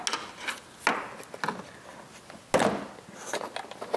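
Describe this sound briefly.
Flat-blade screwdriver prying up the center pin of a plastic push-type retaining clip and the clip being worked out: a string of sharp plastic clicks and taps.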